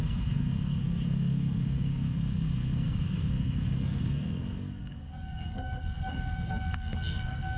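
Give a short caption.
Level-crossing warning alarm sounding a steady high tone over the low rumble of traffic and the passing electric commuter train.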